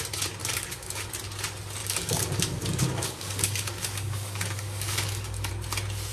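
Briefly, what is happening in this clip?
Dry papery garlic skins crackling and clicking in quick irregular runs as garlic bulbs are broken apart and peeled by hand, over a steady low hum.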